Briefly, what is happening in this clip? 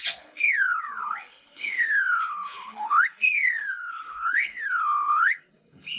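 African grey parrot whistling.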